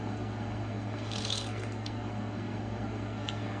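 Brief soft rustle of yellow washi tape being pressed down along the edge of a diamond painting canvas, about one and a half seconds in, over a steady low hum.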